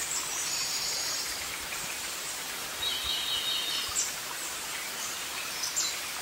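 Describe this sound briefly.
Forest ambience: a steady hiss like running water or light rain, with birds calling at intervals, short high chirps and a few quick trills.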